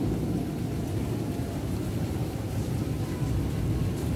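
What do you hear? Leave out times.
Thunderstorm.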